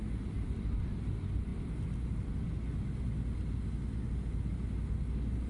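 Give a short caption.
Cabin noise of a jet airliner on short final: a steady low rumble of engines and airflow.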